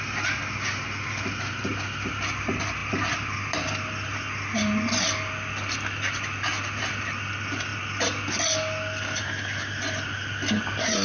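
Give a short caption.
Metal ladle stirring thick sauce in an aluminium wok, with scattered clicks and scrapes of metal on metal over a steady faint hiss.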